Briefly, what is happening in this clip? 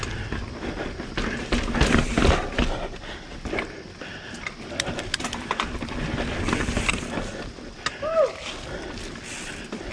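A mountain bike rolling fast down dirt singletrack: dense noise from wind on the camera microphone and tyres on dirt and rock.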